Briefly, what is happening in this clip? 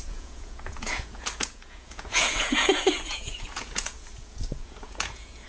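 A paper popcorn bag stuck over a dog's head rustling and crinkling irregularly as the dog moves its head, with scattered clicks of its claws on the vinyl floor.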